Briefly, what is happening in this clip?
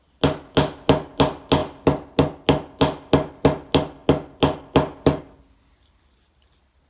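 Mallet striking a glued leather belt loop down onto a knife sheath against a hard bench top, setting the glue bond.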